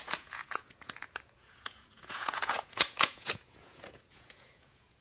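Handling noise of a plastic fidget spinner being taken from its foam-lined case: scattered clicks, taps and crinkles, with the sharpest cluster of clicks about three seconds in.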